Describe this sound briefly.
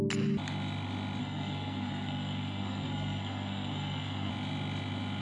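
Steady motor hum of a Wanshida lens edging machine left running.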